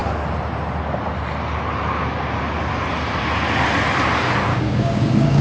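Road traffic passing: a steady wash of car tyre and engine noise, with one vehicle swelling louder from about one and a half to four and a half seconds in. It cuts off abruptly near the end and gives way to a lower, steady rumble.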